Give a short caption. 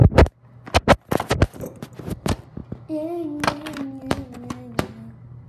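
Handling noise from a phone being picked up and moved about.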